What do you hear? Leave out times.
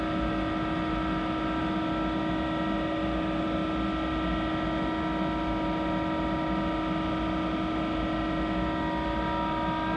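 Monarch 10EE lathe running steadily while turning an aluminium workpiece, a constant drone of several fixed whining tones.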